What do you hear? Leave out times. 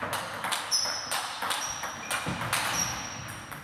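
Table tennis balls clicking off tables and bats, many quick light hits from several tables overlapping and echoing in a sports hall.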